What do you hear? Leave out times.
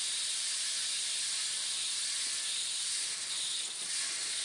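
Ruwac WS2320 heavy-duty industrial vacuum running, a loud, steady rushing hiss of suction as its hose sucks up small rock chips from a box.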